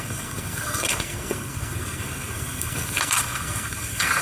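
Metal spatula and tongs clinking against a wok and crab shells: a few sharp clicks, some of them briefly ringing, over a steady low hum.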